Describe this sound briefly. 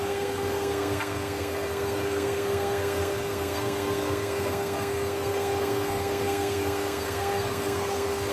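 Stone CNC router spindle running while its cutter engraves a black stone tombstone slab: a steady whining tone over an even hiss.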